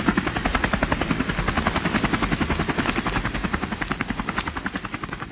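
Helicopter rotor beating in rapid, even chopping pulses, growing steadily fainter through the second half.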